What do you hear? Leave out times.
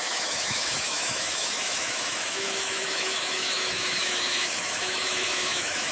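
Handheld angle grinder running steadily, its disc grinding the metal sides of a drum brake shoe clean: a harsh, even grinding hiss with a faint motor whine underneath.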